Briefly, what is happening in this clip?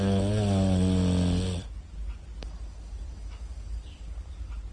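Sleeping pug snoring.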